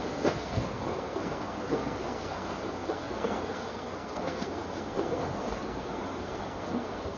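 Small sea waves splashing and lapping in a steady wash, with scattered little splashes. Wind blows on the microphone, adding a low rumble.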